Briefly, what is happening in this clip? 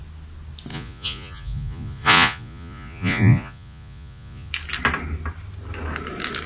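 A brass lock cylinder and its key being handled, giving a series of short metallic clicks and clinks, about half a dozen.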